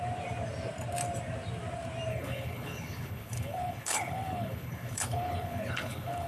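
Hilsa scales being scraped off against the edge of a boti, the fixed curved Bengali kitchen blade: a few short, sharp scrapes, the loudest about four seconds in. A dove coos over and over in the background.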